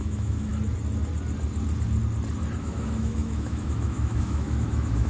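Night ambience: a steady low rumble, with insects trilling in a fast, even, high-pitched pulse throughout.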